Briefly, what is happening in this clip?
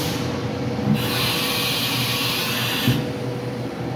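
Haas VF-0 CNC vertical machining center's axis drives running as the table traverses, a whine that comes and goes with each move over a steady machine hum.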